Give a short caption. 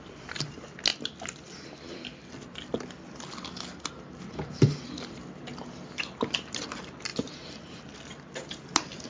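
Chewing and biting as two people eat rice and meat curry with their hands, with many irregular sharp clicks throughout.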